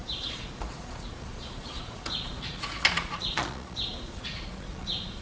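Small birds chirping over and over in short high notes, about once a second. About three seconds in come a few sharp taps, the chiropractor's mallet striking against the horse's shoulder as part of an equine chiropractic adjustment.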